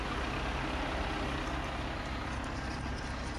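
Semi truck's transmission-driven hydraulic wet kit running while pumping product off a tanker trailer, with the hydro pack's fan cooling the hydraulic oil: a steady mechanical drone with a low hum.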